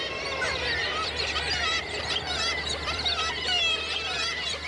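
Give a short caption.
A flock of birds calling at once, many overlapping calls rising and falling in pitch, over a low steady rumble.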